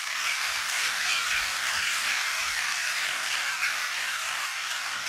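Large audience applauding, a dense, steady clapping that comes in sharply just after the start.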